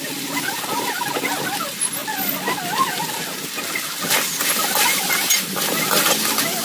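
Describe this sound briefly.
Metal spatula scraping and clinking against a metal kadai as chicken and fried potatoes are stirred.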